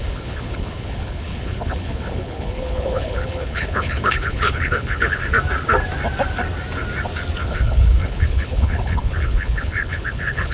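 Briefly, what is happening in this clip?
Ducks quacking: a run of short, rapidly repeated calls.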